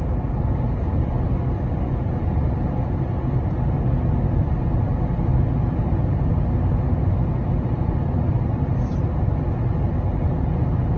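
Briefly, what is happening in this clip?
Steady low rumble of road noise and engine inside a moving car's cabin.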